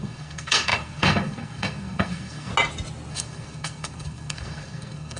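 Spoon and wire whisk clinking against a stainless steel mixing bowl: about five sharp clinks over a couple of seconds, the loudest about a second in, followed by faint light ticks as the whisk is worked through the batter.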